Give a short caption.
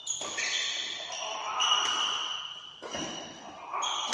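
Doubles badminton rally: rackets striking the shuttlecock with sharp cracks and players' shoes squeaking on the court floor in short, steady high squeaks.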